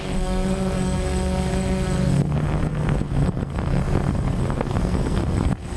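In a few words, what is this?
drone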